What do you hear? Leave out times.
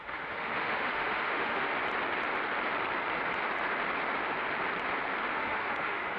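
Large audience applauding.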